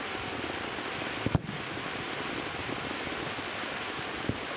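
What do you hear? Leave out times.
Fireworks going off: a dense, steady crackle.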